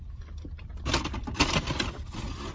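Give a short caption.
Soft chewing of a crispy fried-chicken sandwich, with faint rustling and scraping of paper as the food is handled.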